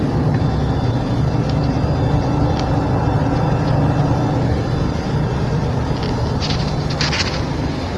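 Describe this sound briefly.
Steady drone of a jet airliner heard from inside the passenger cabin during descent: engine and airflow noise. A few brief clicks come through it.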